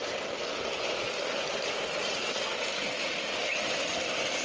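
Battery-powered Thomas & Friends toy trains running along plastic track: a steady whir of small motors and wheels.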